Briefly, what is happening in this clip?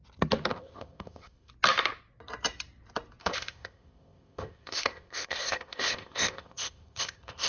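Ratchet wrench clicking as bolts are fastened on a metal fender eliminator bracket, with scattered knocks and clinks of the bracket and hardware being handled.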